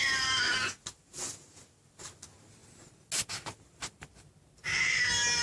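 A cat meowing twice: two drawn-out, wavering calls of about a second each, one at the start and one near the end, with a few light clicks and knocks between.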